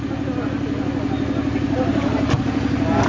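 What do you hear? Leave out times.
An engine running steadily at idle, an even low pulsing drone.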